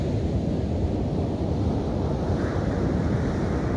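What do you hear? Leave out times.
Ocean surf.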